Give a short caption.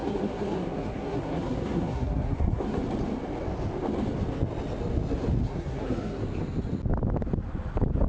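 Northstar commuter train's bilevel passenger coaches rolling past on yard tracks, the wheels clattering over the rails.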